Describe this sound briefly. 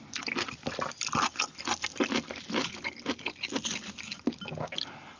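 Close-miked eating of pork-belly kimchi stew: a spoon clinking and scraping in the bowl, wet slurps of broth and chewing.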